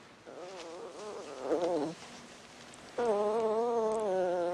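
Sloughi puppy whining in two long, wavering cries, the second louder and starting about three seconds in.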